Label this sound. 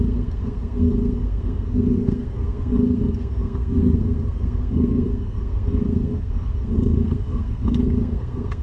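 cat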